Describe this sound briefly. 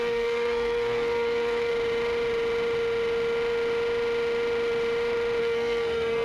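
The electric motor and propeller of an XUAV Skysurfer FPV plane running at steady throttle in flight, heard through the plane's onboard camera microphone: a loud, steady whine over a haze of air noise.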